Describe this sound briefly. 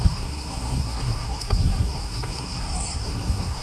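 Insects chirring in a steady high drone with a slight pulse, over a low rumble of wind on the microphone. A few short high chirps come and go.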